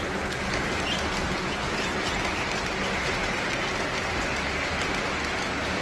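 Model trains running on the layout's track: a steady rolling rumble and hiss of wheels on the rails, with light clicks as the cars pass over the rail joints.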